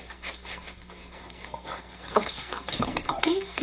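Small dachshund panting close to the microphone, in quick breaths that get louder in the second half.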